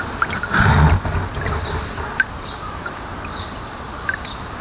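Small river running, with scattered small clicks and one dull low thump about a second in.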